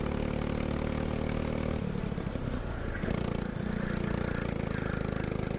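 Go-kart engine running at steady high revs. About one and a half seconds in, the revs drop and waver for a second or so, then climb back to a steady note.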